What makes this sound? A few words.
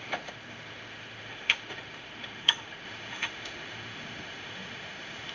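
ladder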